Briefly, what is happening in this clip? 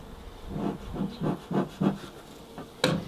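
Sheet-metal-topped wooden bee-box lid rubbing and scraping against the box as it is lifted off.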